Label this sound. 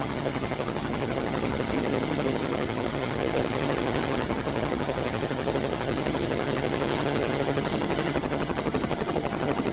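drone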